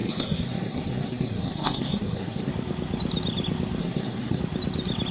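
A small engine running steadily at an even idle-like pace, with a short high chirping that comes back about every second and a half.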